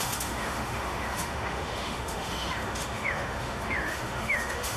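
A bird calling in a run of short chirps that drop in pitch, about one every half second. A few sharp clicks come right at the start, over a steady background hum.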